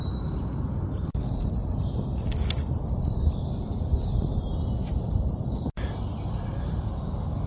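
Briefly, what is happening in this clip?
Wood campfire crackling with scattered sharp pops over a low steady rumble, with faint bird calls.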